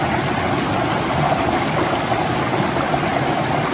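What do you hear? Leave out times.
Shallow rocky creek spilling over small ledges between boulders: a steady rush and splash of running water.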